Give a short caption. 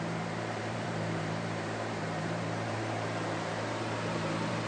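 Steady cabin drone of a Cessna 310Q's twin piston engines and propellers at cruise power, a low hum under a constant rushing hiss, heard from inside the cockpit.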